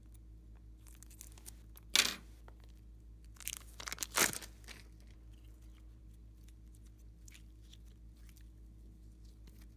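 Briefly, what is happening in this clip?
Plastic piping bag crinkling and crackling as it is squeezed, in a few short bursts.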